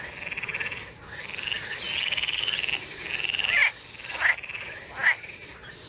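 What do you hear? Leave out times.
Frogs croaking.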